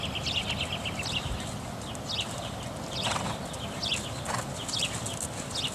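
A horse trotting under a rider on sand arena footing: a run of soft hoofbeats, with a couple of sharper knocks about halfway through.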